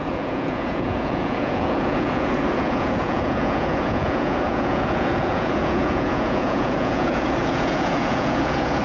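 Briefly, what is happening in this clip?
Diesel freight locomotives working hard up a grade, led by an EMD GP38-2 with its 16-cylinder 645 engine, as they approach. The result is a loud, steady roar.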